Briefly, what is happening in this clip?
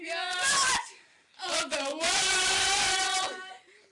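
Teenage girls singing loudly, in phrases of long held notes broken by short breaths.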